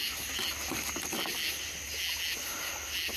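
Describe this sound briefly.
Night chorus of crickets and other insects chirping steadily.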